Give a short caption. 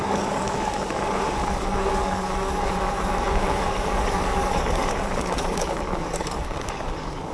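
Bafang BBSHD mid-drive e-bike motor running under power, a steady whine with overtones over wind noise on the microphone.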